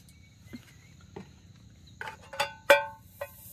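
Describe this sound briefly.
Camp cooking of sausages in a pan.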